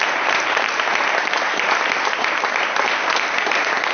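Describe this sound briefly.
Audience applauding steadily, a roomful of people clapping.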